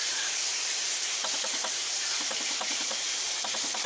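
Agitated squirrel giving short, irregular clicking alarm chirps, starting about one and a half seconds in, over a faint steady hiss.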